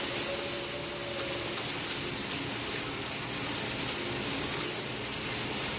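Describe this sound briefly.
Steady, loud machinery noise with a rushing wash of water as tuna slide in a continuous stream down a wet stainless-steel chute into a steel hold. A faint tone wavers in and out over the noise.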